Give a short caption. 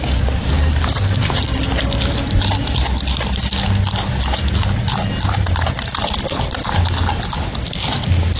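Dog eating raw meat (lamb shank and ground beef over mashed yams): wet chewing and biting with many irregular sharp clicks and crunches.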